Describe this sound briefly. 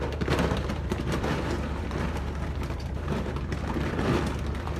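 Crinkling and crackling with irregular clicks as dry pancit canton noodles go into the pot of broth.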